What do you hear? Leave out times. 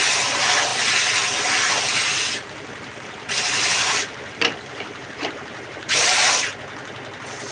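Stationary belt sander stripping the old finish off wooden slats.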